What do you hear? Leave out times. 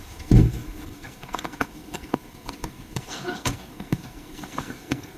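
Small plastic clicks and light scrapes of a plastic pry tool working along the seam of a tablet's plastic case to open it.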